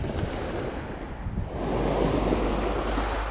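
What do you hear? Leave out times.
Small waves breaking and washing over a shingle beach.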